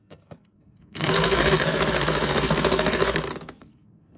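Electric hand mixer switched on about a second in, running at speed for a couple of seconds with its beaters whisking egg whites to a froth in a plastic tub, then stopping. There are a few light clicks before it starts.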